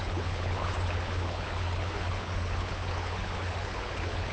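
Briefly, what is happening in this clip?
Shallow river riffle running over stones: a steady rush of water with a low rumble underneath and a few faint ticks.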